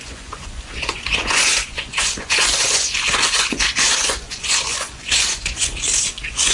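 A cat gnawing on a hard, dry chew held in its paws: a close, loud run of irregular crunching and crackling bites.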